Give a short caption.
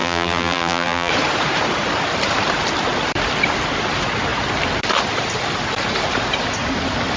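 Steady outdoor hiss broken by a few sharp snaps.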